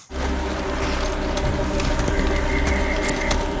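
A film soundtrack playing a steady low drone of layered sustained tones, which starts just after a brief silence.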